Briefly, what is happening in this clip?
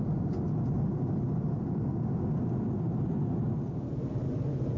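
Steady cabin noise of an Airbus A330-300 at cruise: the low drone of its Rolls-Royce Trent 772B engines and the rush of air past the fuselage, heard from inside the economy cabin.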